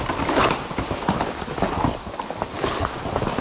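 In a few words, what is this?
hooves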